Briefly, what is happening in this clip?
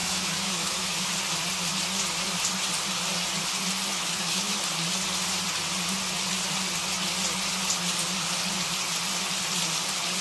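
Steady rain falling: an even hiss, with a few brighter drop ticks here and there.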